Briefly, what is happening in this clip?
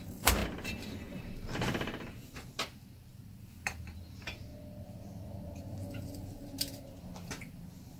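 Metal clinks and knocks from handling a small two-stroke engine's aluminium case and a hand tool on a workbench.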